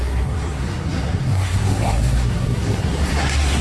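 Plastic toy building blocks being handled, with one sharp click about three and a half seconds in, over a steady low rumble.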